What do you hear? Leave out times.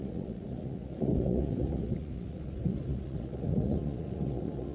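A deep rumbling noise that builds.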